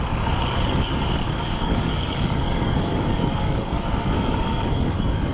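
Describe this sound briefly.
Motorcycle being ridden on the road: engine running under a steady rush of road and wind noise, with no clear changes in engine speed.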